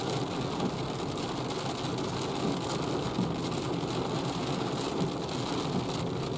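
Rain beating on the windscreen and roof, heard from inside the cabin of a Renault Zoe electric car, over the steady noise of its tyres on the wet road. A few sharper drop hits stand out now and then.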